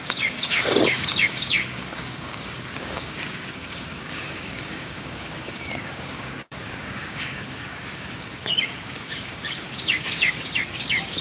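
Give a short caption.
Wild birds chirping on and off in clusters of short high calls, over a thin steady high-pitched tone and faint background noise.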